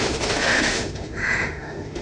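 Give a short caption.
Granulated sugar pouring from a steel cup into a pan of cooking pineapple pulp.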